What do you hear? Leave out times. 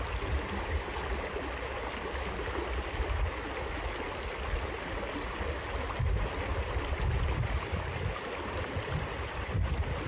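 Steady rush of flowing stream water, with a few short low thumps on the microphone.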